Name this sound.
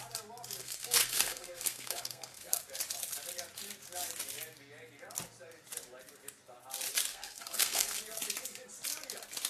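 foil wrapper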